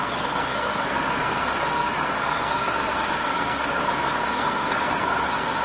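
Transit buses running, a steady engine hum with two constant whining tones, and a few short high chirps now and then.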